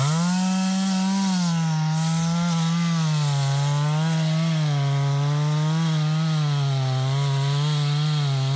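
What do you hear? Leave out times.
GZ4350 two-stroke chainsaw cutting into a tree trunk, its engine running under load in the cut.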